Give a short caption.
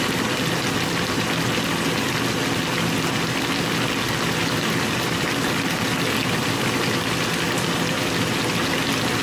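Adobong chicken with potatoes cooking down in a pot: a steady sizzling and bubbling hiss with fine crackles.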